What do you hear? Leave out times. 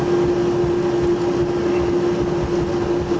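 Cabin noise of a McDonnell Douglas MD-11 rolling out on the runway after landing, ground spoilers deployed: a steady rush of engine and wheel noise with a constant hum.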